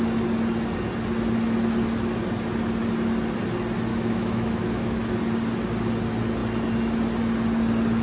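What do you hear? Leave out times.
Hankyu electric train running: a steady rumble with a constant low hum, holding at an even level throughout.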